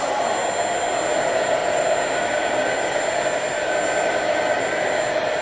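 Radio-controlled model excavator at work, its motors whirring steadily with a whining tone that wavers as the arm moves.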